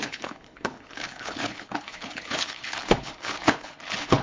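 Plastic poly mailer bag crinkling and rustling as it is handled, with three louder thumps in the second half.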